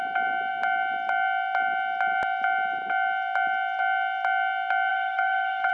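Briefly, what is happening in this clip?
Japanese level-crossing warning bell ringing with a fast, even, repeating ding, while a Kintetsu 12400-series limited express electric train approaches.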